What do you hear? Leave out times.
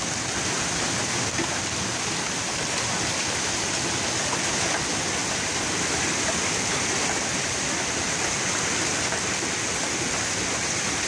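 A hail storm with heavy rain: hail and rain pelting pavement and parked cars in a dense, steady hiss.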